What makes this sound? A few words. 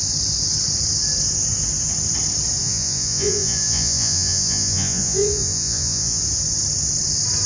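insects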